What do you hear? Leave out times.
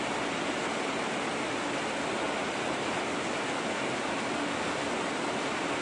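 Heavy rain falling steadily on a street and on corrugated metal roofs, with runoff streaming off the roof edges.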